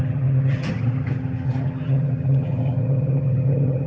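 Thyssenkrupp traction elevator car travelling upward, giving a steady low hum and rumble, with a light knock a little under a second in.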